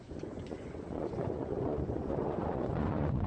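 Wind buffeting the microphone, a gusty rumble that builds and is loudest about two and a half seconds in.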